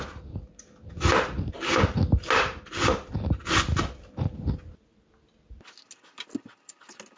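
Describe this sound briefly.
Vegetables being cut on a plastic cutting board with a knife and kitchen scissors: runs of quick, crisp cutting strokes with short pauses between. Later on, the strokes land with a duller knock on the board.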